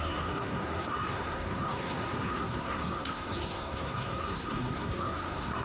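Hot oil with cumin and mustard seeds sizzling steadily in a pan as chopped onions are dropped in, with scattered small crackles.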